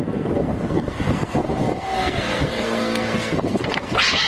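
Two domestic cats in a fight standoff: a drawn-out low growling yowl midway, then a harsh hissing screech about three and a half seconds in as one rears up and swats, over a steady low rumble.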